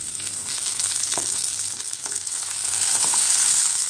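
Drumstick (moringa) pieces frying in hot oil in a pan with a tempering of seeds and dried red chilli: a steady sizzle, stirred with a wooden spatula, with a few light clicks. The sizzle grows louder about three seconds in.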